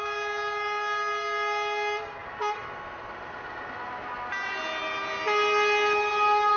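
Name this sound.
truck horn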